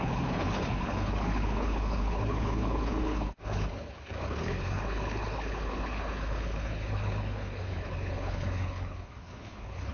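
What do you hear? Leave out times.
Diesel engines of a JCB 3DX backhoe loader and tractors running with a steady heavy rumble.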